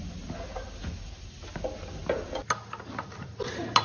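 Tools and metal parts being handled: scattered light clicks and short scrapes over a low steady hum, with one sharp click near the end.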